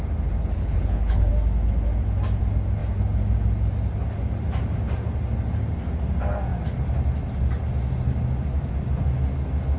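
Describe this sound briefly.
Boeing 777-300ER passenger cabin noise: a steady low rumble and hum from the aircraft, with a few short clicks and knocks scattered through it.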